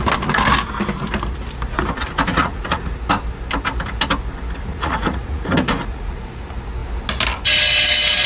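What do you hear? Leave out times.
Scattered clicks, taps and knocks of wires and small parts being handled and pulled out of a blower's plastic housing.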